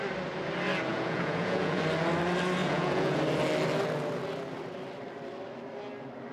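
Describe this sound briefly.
A pack of endurance prototype race cars running together, many engines at once, their pitches rising and falling as the cars pass. The sound swells, eases.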